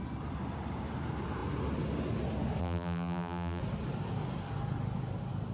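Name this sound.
ambient noise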